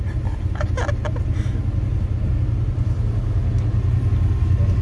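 Steady low rumble of a minibus engine, heard from inside the passenger cabin, with faint voices in the first second or so.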